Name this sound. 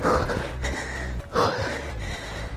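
breathing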